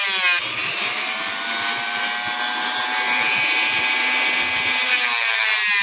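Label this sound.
rotary tool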